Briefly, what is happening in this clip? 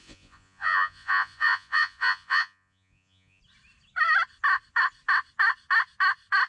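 Turkeys calling.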